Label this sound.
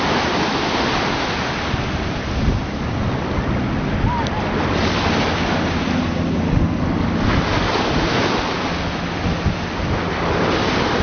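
wind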